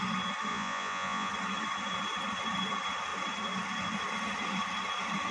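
Metal-turning lathe running with its cutting tool taking a cut on a spinning pipe: a steady hiss of cutting over the machine's hum, with a high ringing tone that dips slightly in pitch near the end.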